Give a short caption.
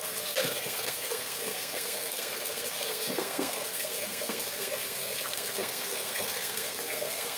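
Steady hiss of bitter gourd slices and egg frying in a wok over a gas flame.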